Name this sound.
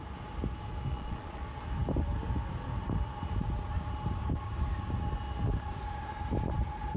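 wind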